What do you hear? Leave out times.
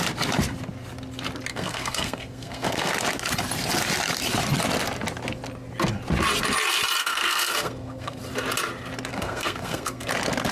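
Loose coins jingling and clinking as change is handled and pushed into a fabric cash bag, with rustling from the bag and bills between the clinks. A steady low hum runs underneath.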